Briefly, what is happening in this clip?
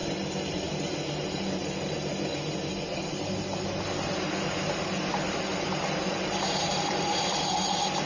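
Metal lathe running while a cutting tool turns down a rusty die steel bar.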